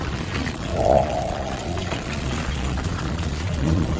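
Steady rain falling on a wet concrete rooftop and its puddles, with a short, louder pitched sound about a second in.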